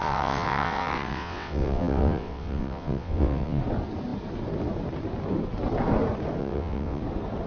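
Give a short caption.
Wind buffeting the microphone of a camera on a moving bicycle.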